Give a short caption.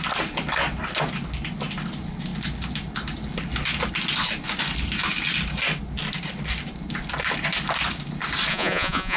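Crinkling and rustling of cast-sock packaging handled by gloved hands as the sticky, water-activated cast sock is unwrapped. The crinkles come irregularly.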